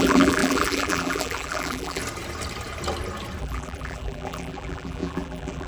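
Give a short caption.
Tank-type toilet flushing: water rushes loudly into the bowl and swirls down the drain.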